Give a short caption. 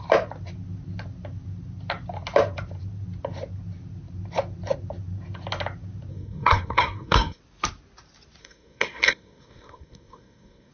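Hard plastic toy pieces of a Play-Doh ice cream truck playset handled on a tabletop.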